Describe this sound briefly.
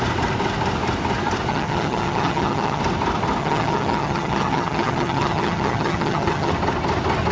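Vintage farm tractor engines running slowly as the tractors drive past one after another, a steady low engine hum, with people's voices over it.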